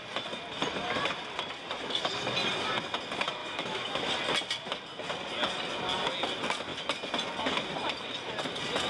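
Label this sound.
steam train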